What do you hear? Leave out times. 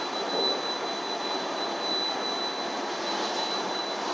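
Steady mechanical running noise with a thin, constant high whine from the Via Balbi–Corso Dogali lift as its cabin travels along the curved rails and moves away.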